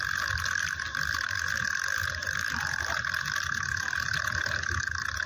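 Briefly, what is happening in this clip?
Spinning reel cranked steadily to reel in a hooked fish: a continuous gear whir with fast fine ticking.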